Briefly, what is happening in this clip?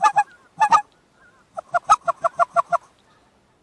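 Geese honking in quick, even runs of calls.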